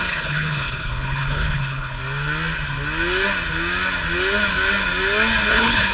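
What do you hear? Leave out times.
Snowmobile engine revving up and down under load as the sled is ridden through deep powder.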